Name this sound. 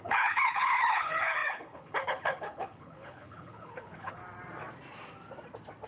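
rooster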